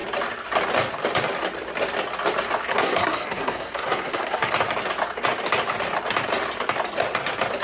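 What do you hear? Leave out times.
1973 Nishijin Model B vintage pachinko machine being played: steel balls fired one after another and clattering down through the pins, a dense, continuous rattle of small metallic clicks.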